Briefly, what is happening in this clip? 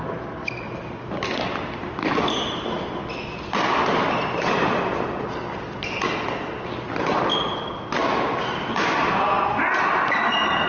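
Badminton rally.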